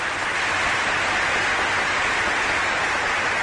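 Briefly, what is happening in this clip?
Sustained applause from a large audience: a dense, steady wash of many hands clapping that starts abruptly and holds at full strength.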